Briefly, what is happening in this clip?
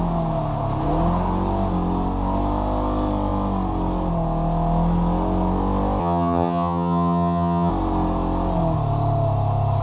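Polaris RZR side-by-side's engine running under way, its pitch rising and falling again and again as the throttle is worked over a rough, muddy trail.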